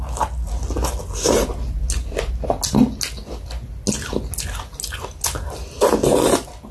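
Close-up eating sounds: a person biting and chewing food, with crisp crunches coming at irregular moments.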